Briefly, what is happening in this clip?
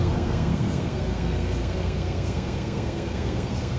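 Inside a NABI 416 transit bus underway.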